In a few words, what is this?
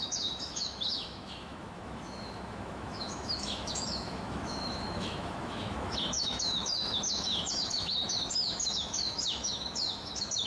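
birds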